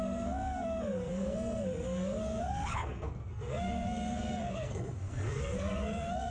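Xilo Stealth 2206 brushless motors on a 5-inch FPV quadcopter whining and changing pitch with throttle. About two and a half seconds in they spool up hard in a sharp rising punch-out, then briefly drop away before climbing back, with another dip and recovery near the end.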